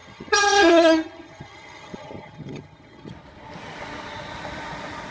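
Electric passenger train sounding its two-tone horn once, a higher note then a lower one, loud and brief, about half a second in. Then the train rushes past underneath with a steady, building noise of wheels and body.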